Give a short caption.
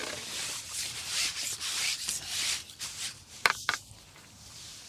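Rustling and rubbing.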